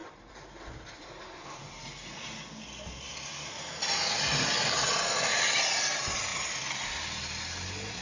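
A 4x4 vehicle moving off along the street with a rough, rasping noise that builds steadily, jumps sharply louder about three and a half seconds in, then slowly fades. Near the end an engine revs up with a rising pitch.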